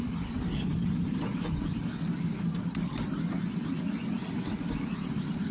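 Miniature railway train running along 7¼-inch gauge track: a steady low rumble of wheels on rail, with sharp clicks at irregular intervals as the wheels pass rail joints.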